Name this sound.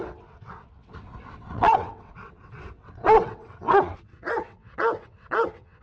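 dog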